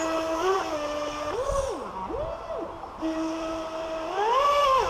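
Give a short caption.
Electric motor and water jet pump of a small 3D-printed radio-controlled jet boat, running on a 3S LiPo battery.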